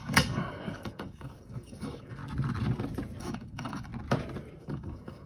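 Gloved hands shifting and pressing on 12 V sealed lead-acid battery blocks in their plastic cartridge tray: rubbing and scraping, with a sharp click about half a second in and another knock a little after four seconds.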